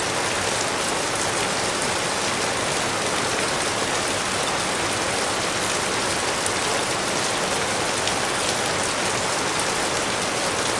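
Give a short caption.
Heavy rain falling steadily: an even hiss with faint scattered drop ticks.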